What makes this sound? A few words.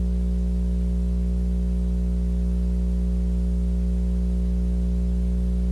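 electrical hum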